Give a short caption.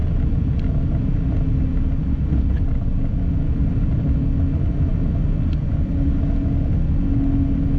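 Steady rumble of a moving road vehicle, engine and road noise together, with no sharp events.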